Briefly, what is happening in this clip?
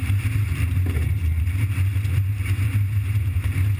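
A vehicle engine running steadily with a deep, even rumble.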